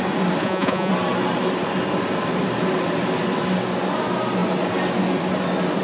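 Mazak VCU 500A five-axis vertical machining center milling under flood coolant: a steady mix of spindle, cutting and coolant-spray noise with a low hum underneath.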